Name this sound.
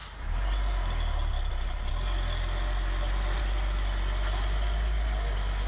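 truck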